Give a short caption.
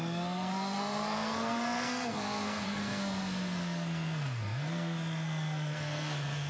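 Honda CB650R's inline-four engine, fitted with an aftermarket DNA air filter, heard from on the bike while riding: its note climbs and falls several times as the throttle is opened and closed.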